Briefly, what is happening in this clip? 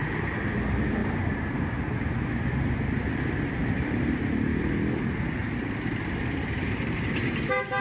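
Road traffic: cars, vans and motorcycles passing close by with a steady engine and tyre rumble.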